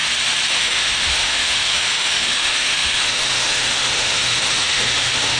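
Yellowfin tuna steaks searing in hot olive oil in a frying pan, a steady sizzle.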